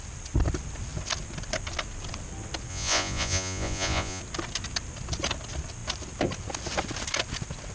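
Irregular small clicks and knocks of hands handling parts and fittings under a vehicle, with one duller low thump less than half a second in.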